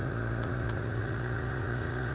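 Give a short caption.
Small boat's outboard motor running at a steady cruising speed, its hum holding one pitch.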